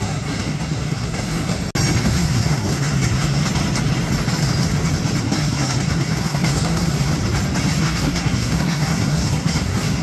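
Diesel freight locomotive engine running steadily with a heavy low rumble. There is a cut about two seconds in, after which it is a little louder.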